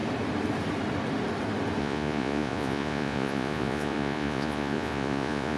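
Steady roar of ocean surf, rows of whitewater breakers rolling onto the beach, mixed with the noise of a moderate onshore wind.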